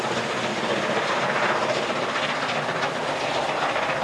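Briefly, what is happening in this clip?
Steam whistle of the Baureihe 52 steam locomotive 52 6106.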